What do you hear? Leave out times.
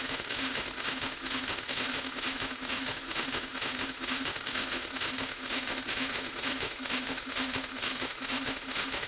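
Olivetti Divisumma 14 electromechanical printing calculator running continuously.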